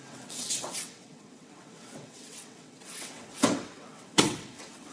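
A body landing on a padded martial-arts mat in a backward breakfall as the thrown partner goes down: two thuds about three-quarters of a second apart, near the end. Before it, about a second in, there is a brief rustle.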